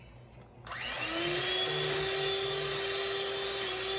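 Electric hand mixer switched on about half a second in, its motor whine rising briefly as it spins up, then running steadily as the beaters whip heavy cream with vanilla and sugar.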